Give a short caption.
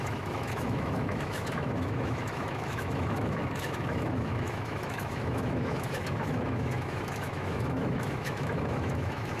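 David Brown Albion square baler running empty, driven by a tractor, with the tractor engine running steadily underneath.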